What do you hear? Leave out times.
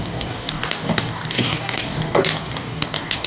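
Cumin seeds crackling and popping in hot ghee in a kadhai, a tadka: irregular small pops and clicks.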